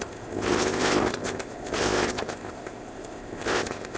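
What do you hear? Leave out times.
Vacuum cleaner running with a steady whine as its floor nozzle sucks up a pile of lint and paper confetti.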